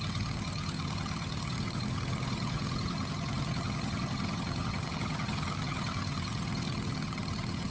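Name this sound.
aircraft engine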